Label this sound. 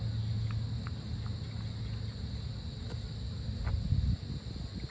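crickets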